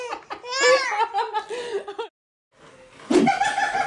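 Two babies laughing: high-pitched giggles and belly laughs in quick pulses, stopping about two seconds in. After a short silence, a sudden thump.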